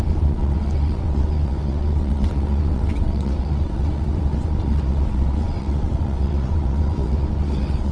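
Steady low rumble of an idling car engine heard inside the parked car's cabin, with a few faint clicks and scrapes of a plastic fork working food in a takeout container.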